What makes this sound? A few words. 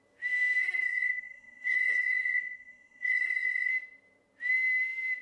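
whistling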